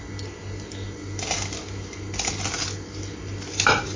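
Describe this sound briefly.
A knife cutting through a crisp tahdig rice crust on a ceramic plate.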